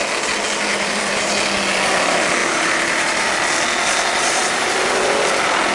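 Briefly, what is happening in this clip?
Engines of several small historic single-seater racing cars running and being revved as the cars pull away one after another, their pitch rising and falling.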